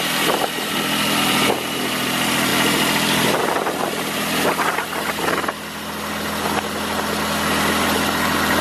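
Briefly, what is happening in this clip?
Kubota D1105 three-cylinder diesel engine of a Sullair S38 portable air compressor running steadily.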